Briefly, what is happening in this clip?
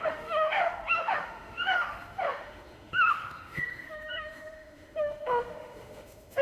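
A pack of young beagles in full cry, many overlapping voices baying as they run a rabbit's scent.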